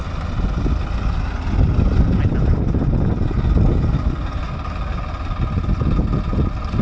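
Swaraj tractor's diesel engine running hard, steady and loud, as the tractor works in deep mud where it is stuck.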